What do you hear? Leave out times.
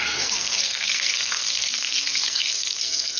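Food sizzling loudly in hot oil in a pan while it is stirred.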